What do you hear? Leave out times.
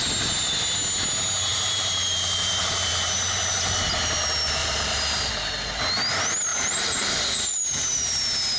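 Modified diesel pulling tractor running flat out while dragging a weight sled, a heavy steady engine note under a high whine that slowly falls in pitch as the load builds.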